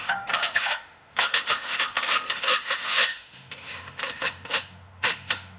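Tabletop panels being set onto a folding camp table's frame: a quick run of clattering knocks and clicks, densest from about one to three seconds in, with a few more near the end.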